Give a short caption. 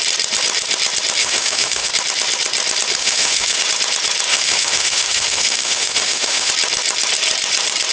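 Hand hammer striking a red-hot flat iron bar on an anvil in rapid ringing blows, drawing the bar out.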